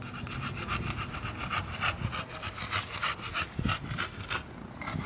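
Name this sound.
dog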